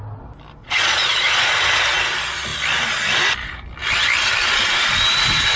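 A couple of light metal clinks, then a Ryobi corded drill running under load, boring a bolt hole up through the aluminium anti-ventilation plate of a MerCruiser sterndrive from below. The drill stops briefly a little past the middle, then starts again.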